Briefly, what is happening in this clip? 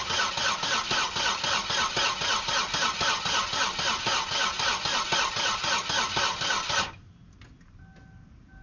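Chevy Aveo four-cylinder engine.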